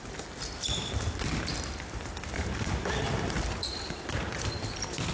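Futsal ball being kicked and passed on a wooden sports hall floor: several sharp knocks, the loudest about two and a half seconds and five seconds in, with short high squeaks of players' indoor shoes and the echo of the hall.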